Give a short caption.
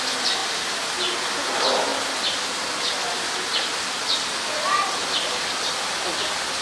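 Outdoor ambience.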